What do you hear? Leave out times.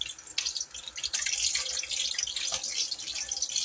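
Hot liquid crackling and spitting in a stainless steel pan on an induction cooker, a dense run of small pops and sizzle that comes and goes in waves.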